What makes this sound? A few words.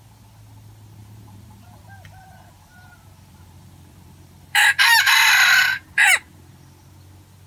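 rooster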